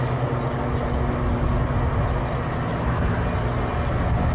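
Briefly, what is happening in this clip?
DB class 143 electric locomotive approaching with its passenger coaches.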